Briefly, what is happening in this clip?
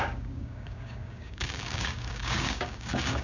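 Knife slicing through crisp baked phyllo (baklava yufka) börek rolls on a wooden cutting board: repeated bursts of crackling and crunching as the flaky layers break under the blade, the sign that the pastry has baked crisp.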